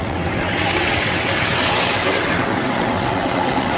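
A Massey Ferguson 240 tractor running a PTO-driven thresher through berseem clover: a steady, dense mechanical din of engine and threshing machinery. A rushing hiss swells and fades over the first couple of seconds.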